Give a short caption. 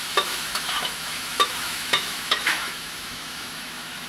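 Beef sizzling on a flat steel teppan griddle while metal spatulas scrape and clack against the plate in quick, irregular strokes.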